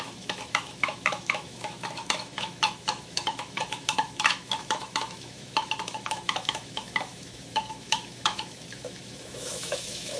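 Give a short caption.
Ground corn frying in melted butter in a pot, sizzling steadily while it is stirred with a wooden spoon.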